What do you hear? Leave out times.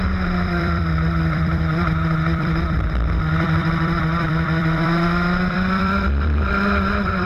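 ROK 125cc two-stroke kart engine at racing speed, heard from on board. Its pitch climbs steadily along the straights and drops off quickly each time the kart slows for a corner, several times over.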